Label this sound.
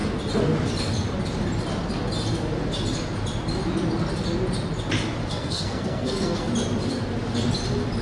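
footsteps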